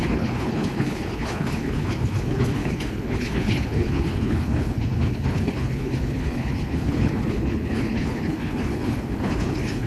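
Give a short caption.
Loaded container flatcars of a long freight train rolling past close by: a steady rumble of steel wheels on the rails, with many clicks and clanks of the wheels over the rail joints.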